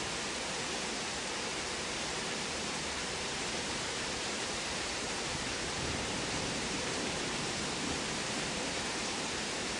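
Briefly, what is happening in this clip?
Heavy rain falling steadily in a thunderstorm.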